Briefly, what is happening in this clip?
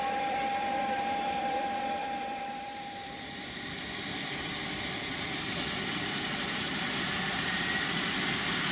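Piper PA-46-500TP Meridian's Pratt & Whitney PT6A turboprop starting up: a high turbine whine rises slowly in pitch as the engine spools up, the sound growing louder.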